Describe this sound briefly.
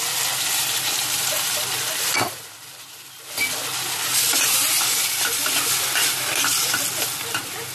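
Raw chicken pieces sizzling in a hot stainless steel pot of sautéed garlic, onion and tomato, stirred with a few sharp knocks and clicks against the pot.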